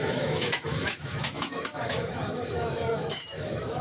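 Metal spatula clinking and scraping on a steel griddle plate: a quick run of sharp clinks through the first half and another cluster near the end, over a steady background hum.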